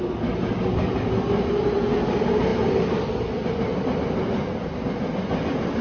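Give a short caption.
Tokyo Metro 05 series subway train pulling away from the platform.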